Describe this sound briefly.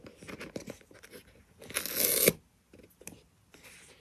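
Cardboard phone packaging and a paper insert being handled.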